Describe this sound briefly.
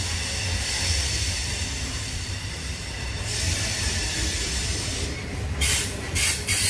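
Freight train hopper wagons rolling past with a steady low rumble of steel wheels on rail. A high-pitched wheel squeal comes and goes.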